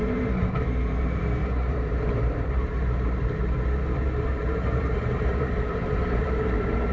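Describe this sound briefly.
Rally car engine heard from inside the cockpit, driven hard, its pitch climbing and dropping again and again as it revs up and shifts through the gears, over steady road and tyre noise.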